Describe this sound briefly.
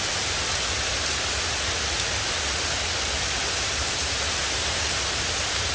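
Steady rain falling on the tarp overhead and the campsite around it: an even, unbroken hiss with a low rumble beneath.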